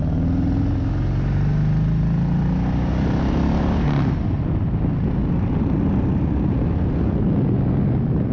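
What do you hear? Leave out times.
Harley-Davidson V-twin engine accelerating on the road.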